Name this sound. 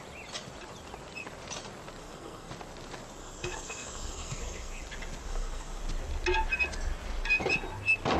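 footsteps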